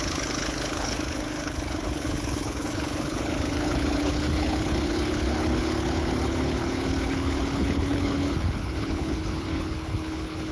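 Large minibike's small single-cylinder engine running at full throttle during a top-speed run on stock 10x jackshaft gearing. Its pitch climbs slowly as the bike gathers speed, then holds steady near the end.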